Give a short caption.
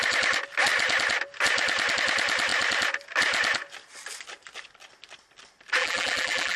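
Airsoft electric gun firing full-auto bursts: rapid, even clicking over a motor and gearbox whine. There are several bursts.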